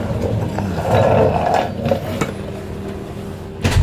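Handling noise as the camera and the handmade timing peg are carried over to the engine: rustling about a second in, a few light clicks, and a sharp knock near the end, over a steady low hum.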